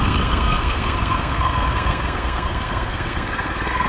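Small 49cc motorized-bicycle engine running steadily while riding, with a thin steady whine above the low rumble.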